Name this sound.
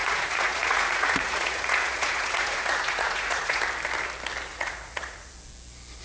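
applause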